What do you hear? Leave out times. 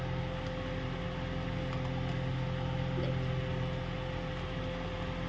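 A small motor's steady hum, even and unchanging.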